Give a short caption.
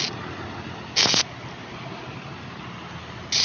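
Stick (arc) welding on the steel boom of an excavator.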